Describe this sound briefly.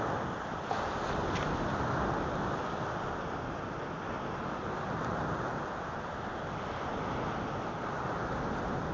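Small sea waves breaking and washing on a pebble beach, a continuous surf that rises and falls, with wind on the microphone.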